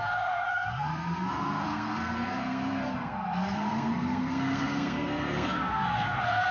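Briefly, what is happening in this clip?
Drift car's engine revving hard over and over.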